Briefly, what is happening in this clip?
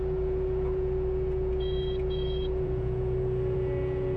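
Tractor engine running steadily, heard from inside the cab, with a constant whine over the motor hum.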